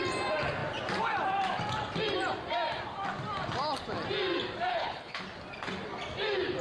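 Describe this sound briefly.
A basketball being dribbled and bouncing on a hardwood court during play, a quick series of sharp bounces, over a constant hubbub of indistinct voices from players and spectators in the gym.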